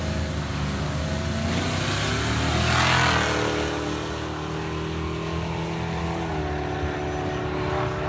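Two drag-racing vehicles, a pickup and a car, revving at the line, then launching with a loud burst of engine and tyre noise about three seconds in. They accelerate hard down the strip, the engine note dropping at a gear change about six and a half seconds in.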